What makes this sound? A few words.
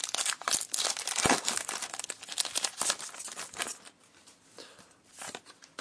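foil wrapper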